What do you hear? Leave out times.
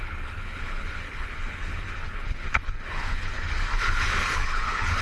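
Cannondale Super V900 mountain bike rolling fast downhill on a gravel fire road: wind buffeting the camera microphone, with the tyres crunching over the loose stones and the bike rattling.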